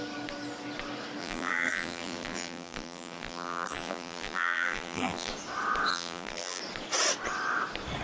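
Crows cawing at intervals, one short harsh call every second or so, with three louder harsh noisy bursts between about five and seven and a half seconds in.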